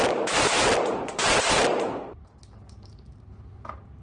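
Rapid-fire string of 9 mm shots from a SIG P320 X5 pistol. The shots come so fast that they run together in the echo of an indoor range, and they stop a little over two seconds in. A few faint clinks follow.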